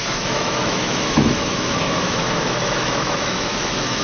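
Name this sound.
engine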